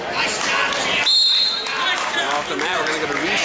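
Spectators and coaches shouting across a gym during a youth wrestling match, the voices echoing in the hall. A short, high, steady whistle blast comes about a second in.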